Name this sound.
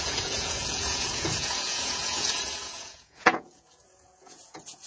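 running water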